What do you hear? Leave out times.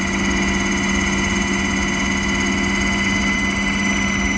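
Helicopter cabin noise in flight: a steady engine and rotor drone with a constant high whine over a low rumble, unchanging throughout.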